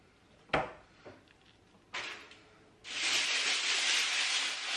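Kitchenware knocked on the countertop: a sharp clatter under a second in and another knock around two seconds. About three seconds in, a kitchen tap is turned on and water runs steadily into the sink.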